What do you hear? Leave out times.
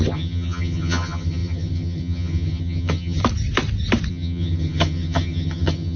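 Scattered sharp clicks and knocks of bamboo as a bamboo eel trap is handled, its funnel pulled out and the tube tipped to empty it.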